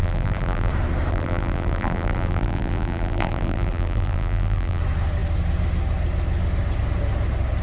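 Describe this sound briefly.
Diesel engine of a UD Nissan concrete pump truck running low and steady.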